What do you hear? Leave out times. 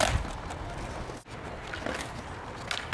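Skateboard wheels rolling on concrete, with sharp clacks of the board's tail popping and the board landing during flatground tricks.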